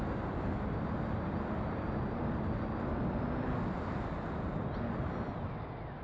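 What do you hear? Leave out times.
Electric motors and propellers of a FoxTech H-Wing VTOL flying wing, heard from its onboard camera.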